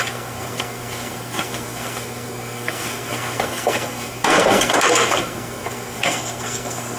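Running footsteps and a burst of knocks and thumps from a slam dunk attempt at the far end of an office corridor, about four and a half seconds in, with a single knock a little later. A steady low electrical hum runs underneath.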